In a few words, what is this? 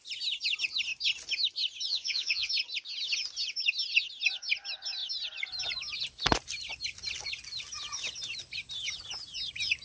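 birds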